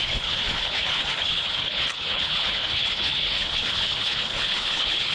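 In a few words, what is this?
surf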